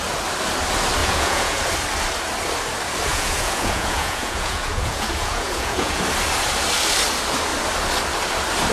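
Sea waves crashing against rocks, a continuous rushing surf that swells and ebbs, with wind buffeting the microphone.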